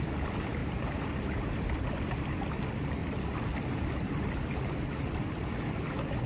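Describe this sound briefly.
River water running steadily over a shallow riffle, a continuous even rush of flowing water.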